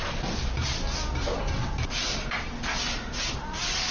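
Paintbrush strokes brushing chalk paint along a floor lamp's pole: a run of short rubbing swishes, about three a second.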